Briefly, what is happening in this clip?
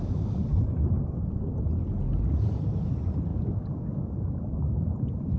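Deep, steady underwater rumble, a dense low churning noise, with three short washes of high hiss.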